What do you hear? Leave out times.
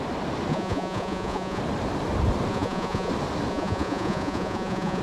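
Ocean surf breaking and washing up the beach, a steady rush, with wind on the microphone.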